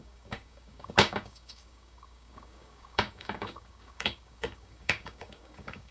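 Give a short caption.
Bumpers being pressed into the underside of a plastic toilet seat: a series of short sharp clicks and knocks.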